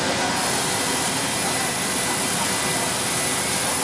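CNC woodworking machining centre's HSD router spindles running and cutting a wooden block: a steady, loud whirring noise, joined about half a second in by a thin high whine that holds.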